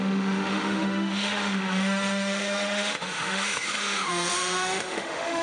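BMW E46 drift car's engine held at high, steady revs while its rear tyres spin and squeal in a smoky drift. The revs dip briefly about two and a half seconds in, then climb again.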